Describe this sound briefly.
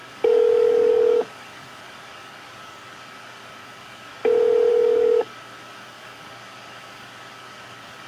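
Ringback tone of an outgoing Skype call, ringing while it waits to be answered.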